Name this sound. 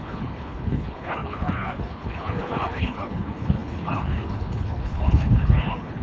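speech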